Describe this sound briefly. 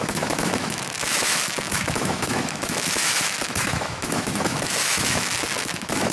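Aerial fireworks display.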